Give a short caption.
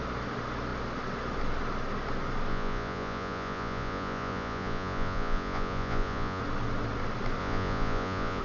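Steady hiss and low hum of a computer microphone's background noise.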